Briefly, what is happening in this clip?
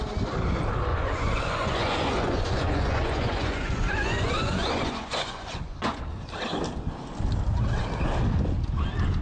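Traxxas X-Maxx electric RC monster truck's brushless motor whining, its pitch rising and falling over and over as it accelerates and slows, with wind rumbling on the microphone.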